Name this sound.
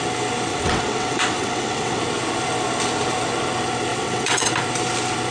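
frying pan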